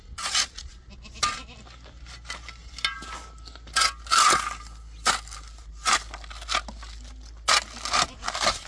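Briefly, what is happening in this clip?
Goats bleating a few short times, over an irregular run of sharp clicks and knocks.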